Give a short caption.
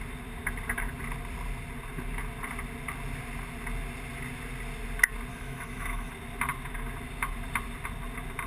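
Steady rush of airflow over a hang glider in flight, buffeting the wing-mounted camera's microphone, with a few sharp ticks scattered through it.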